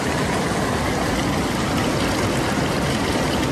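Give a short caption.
Shallow mountain creek rushing steadily over rocks, heard up close while wading it.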